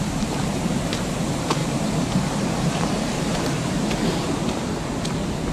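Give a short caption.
Wind on the microphone: a steady low rumbling hiss, with scattered faint clicks throughout.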